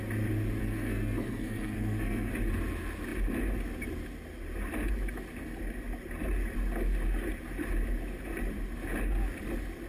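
Motorboat under way: a steady engine hum over rushing wake water, with low buffeting thumps from wind and water. The hum drops lower about two seconds in.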